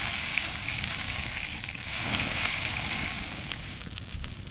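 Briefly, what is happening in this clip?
Bone-in ribeye steak sizzling in a pan over an open wood fire: a steady hiss with a few sharp pops.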